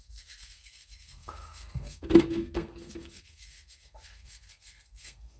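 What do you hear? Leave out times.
Produce being scrubbed and rubbed in a stainless-steel kitchen sink, in scattered scraping strokes.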